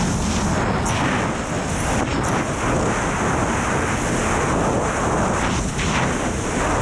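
Steady, loud rush of freefall wind buffeting an action camera's microphone during a tandem skydive.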